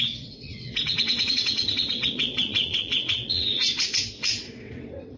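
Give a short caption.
Cucak jenggot (grey-cheeked bulbul) singing.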